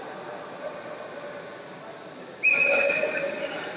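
A single steady whistle blast, starting suddenly about two and a half seconds in and lasting about a second, over the low murmur of the hall.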